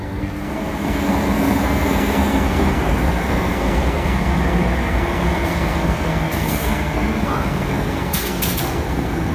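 Greater Anglia electric multiple unit moving along the platform: a steady rumble and hum of the train that grows louder about a second in, with a few sharp wheel clicks near the end.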